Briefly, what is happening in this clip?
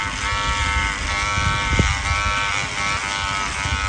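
Electric hair clippers cutting hair.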